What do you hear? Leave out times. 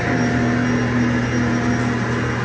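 Vacuum cleaner running continuously while being pushed in slow passes.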